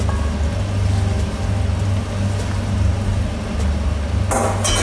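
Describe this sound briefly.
Cubed potatoes tipped from a steel bowl into a pan of sauce and stirred with a wooden spoon.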